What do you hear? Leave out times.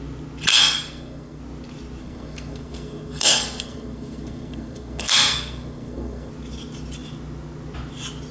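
TwoSun 412 folding knife with a D2 steel blade and titanium handle being flipped open and shut by hand.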